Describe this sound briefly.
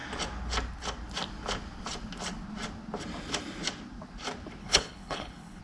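Hand tools clicking and scraping on the front brake caliper bracket of a motorcycle as its bolt is worked loose: scattered light metallic clicks, unevenly spaced, over a soft rubbing.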